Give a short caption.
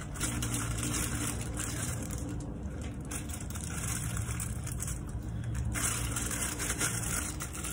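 Thin plastic food-handling gloves crinkling while a plastic scraper cuts and scrapes through sticky glutinous rice cake on a plastic cutting board, with small taps and scrapes, over a faint steady low hum.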